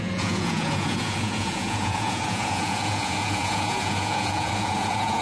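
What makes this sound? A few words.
juicer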